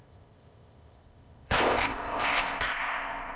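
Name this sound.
rifle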